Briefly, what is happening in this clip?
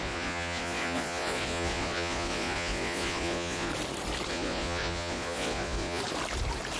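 Creek water running steadily over rocks, with wind rumbling on the microphone in a few gusts and scattered sharp clicks throughout.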